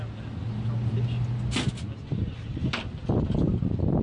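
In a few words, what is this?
voices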